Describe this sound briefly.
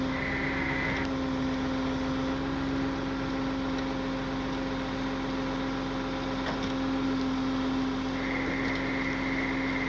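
Tow truck engine running steadily while its winch pulls a car out of a ditch, with a high whine that cuts in and out as the winch is worked.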